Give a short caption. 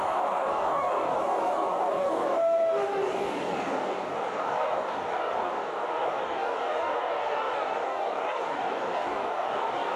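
Class 47 diesel locomotive 47840, with its Sulzer twin-bank twelve-cylinder engine, approaching and running through at speed at the head of a train of coaches.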